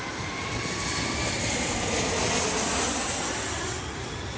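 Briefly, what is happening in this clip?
Jet engines of a taxiing Boeing 767-300ER.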